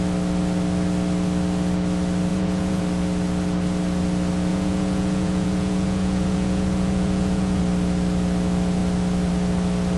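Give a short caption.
Steady electrical mains hum with several fixed pitches over an even hiss. It never changes, and no crowd or game sound comes through.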